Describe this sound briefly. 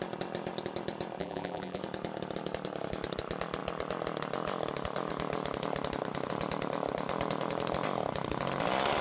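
Small two-stroke engine of a gas-powered Ice Master ice auger idling.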